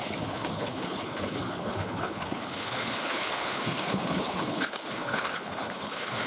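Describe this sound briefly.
Hornby Dublo three-rail model train running on loose-laid track.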